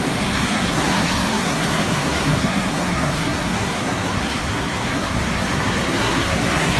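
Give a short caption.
Small sea waves breaking and washing up a sandy beach: a steady rush of surf that swells a little now and then.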